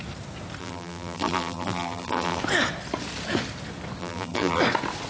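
Tennis ball being struck by rackets and bouncing on a grass court during a serve-and-volley point: about seven sharp knocks spread over a few seconds, with a couple of brief voices between the shots over a hushed crowd.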